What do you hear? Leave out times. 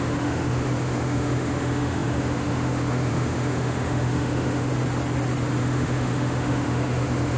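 Compressed-air paint spray gun hissing in repeated short bursts as the trigger is pulled and released while spraying primer, over a steady mechanical hum.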